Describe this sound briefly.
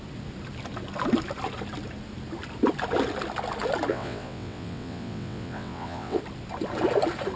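Water splashing and sloshing in scattered bursts as a hooked fish is played on a bent spinning rod at the water's edge.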